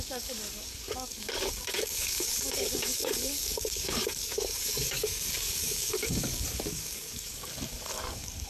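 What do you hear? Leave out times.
Food frying in a pan while a utensil stirs it, clacking and scraping against the pan.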